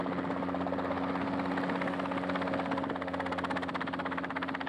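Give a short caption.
Safari 500 light helicopter flying low near the ground.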